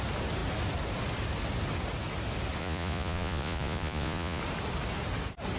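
Steady loud rush of a tall waterfall plunging into its pool. The sound cuts out for an instant near the end.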